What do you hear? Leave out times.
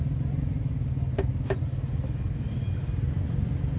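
Street traffic.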